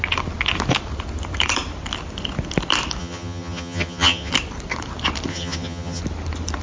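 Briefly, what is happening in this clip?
Tabby kitten crunching and chewing dry cat kibble from a plate in irregular bites.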